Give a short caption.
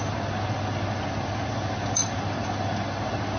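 Water spinach cooking in a wok over a gas burner: a steady hiss and low hum, with a few light clinks of a spoon against a glass bowl as sauce is scraped in.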